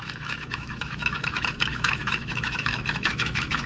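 A small wire whisk beating a thin brown gravy mixture of milk, melted butter and gravy powder in a plastic bowl: a fast run of light clicks of the wires against the bowl, with liquid swishing.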